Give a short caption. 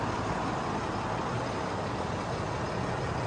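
A 1983 Bobcat skid-steer loader's engine idling steadily.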